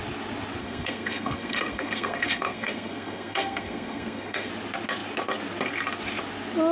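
A spoon stirring a milk, cream and sugar mixture in a bowl, with irregular clinks and taps of the spoon against the bowl.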